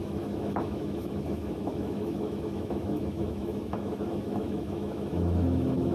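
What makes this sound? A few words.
motor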